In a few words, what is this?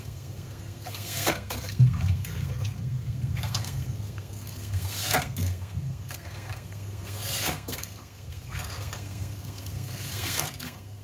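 sink water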